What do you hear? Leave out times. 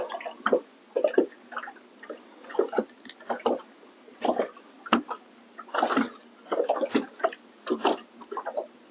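Small waves lapping and slapping against a boat hull.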